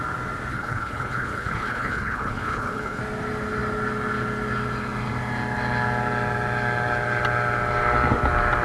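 Air Command gyroplane's engine running at idle, a steady hum that slowly grows louder and shifts in pitch a little over halfway through, with a few short thumps near the end.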